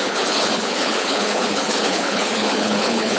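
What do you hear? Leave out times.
Steady, even background rushing noise with no clear voice or distinct events in it.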